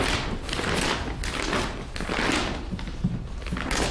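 Sheets of paper rustling as pages of a case file are leafed through, several quick rustles one after another.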